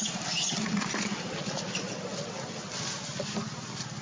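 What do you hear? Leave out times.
A young macaque squealing in distress as another macaque wrestles it down.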